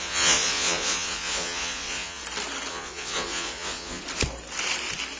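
Plastic bags and cling-film wrapping crinkling as hands handle plastic-wrapped bread rolls, with a single dull thump about four and a half seconds in.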